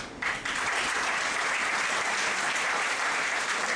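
Audience applauding, breaking out suddenly about half a second in and continuing steadily.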